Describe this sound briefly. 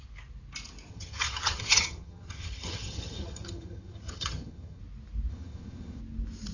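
Plastic parts of an air-conditioner deflector being handled.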